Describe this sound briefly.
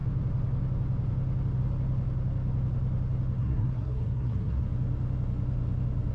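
Semi-truck's diesel engine running steadily at highway speed, heard from inside the cab with road and tyre noise.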